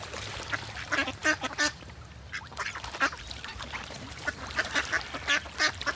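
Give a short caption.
Ducks quacking: many short, raspy calls in irregular runs, with a few brief pauses.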